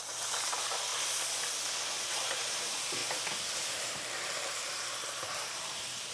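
Water poured into a hot electric skillet, sizzling and hissing as it boils off in steam while a wooden spatula stirs. The sizzle swells about half a second in and drops away abruptly near the end.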